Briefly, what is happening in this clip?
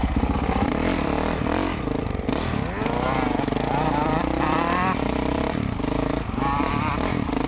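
KTM 525 SX four-stroke single-cylinder dirt bike engine under way on a trail, heard close up from the rider's helmet.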